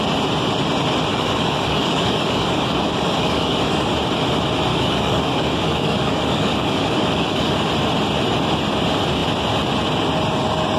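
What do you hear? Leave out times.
City transit buses and street traffic running: a steady wash of engine and road noise.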